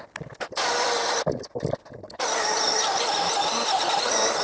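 Milwaukee M18 cordless chainsaw: the electric motor and chain spin up briefly about a second in, stop, then run steadily from about halfway as the saw goes into a log.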